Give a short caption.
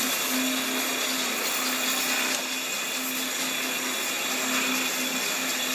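Blastrac BG-250 electric floor grinder running steadily while it grinds a resin coating off a concrete floor, a loud, even grinding noise over a constant low motor hum.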